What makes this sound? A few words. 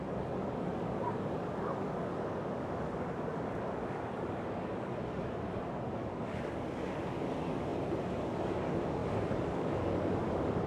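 ocean surf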